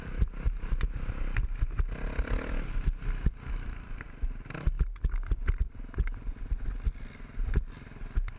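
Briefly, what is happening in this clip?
Dirt bike engine revving and pulling through the gears while riding, heard from a helmet-mounted camera under heavy wind buffeting and frequent knocks and clatter.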